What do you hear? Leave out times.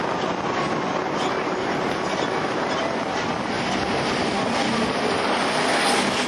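Hong Kong double-decker electric tram running along its street track, heard from on board: a steady rumble with wind noise and occasional clicks from the wheels on the rails.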